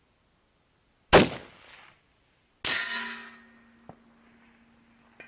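A 6.5 Creedmoor rifle (Savage 12 FV) fires one shot. About a second and a half later the bullet strikes a steel target plate, which clangs and keeps ringing with a steady tone for several seconds.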